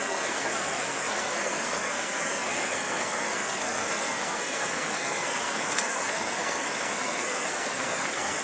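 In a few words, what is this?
flowing water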